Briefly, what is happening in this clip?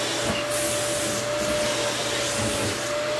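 Canister vacuum cleaner running with a steady whine, its suction noise rising and falling as pleated dress fabric is drawn into the hose.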